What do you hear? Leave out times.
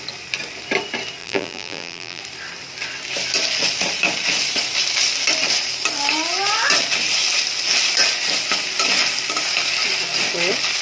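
Onions and ginger-garlic paste frying in hot oil in a pot, sizzling, while a spatula stirs and knocks against the pot.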